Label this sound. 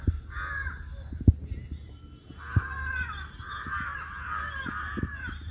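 bird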